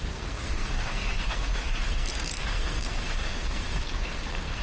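Wind buffeting the microphone as a low, steady rumble that grows a little louder about a second in. A short high rasp comes a little over two seconds in, and a brief click follows about a second later.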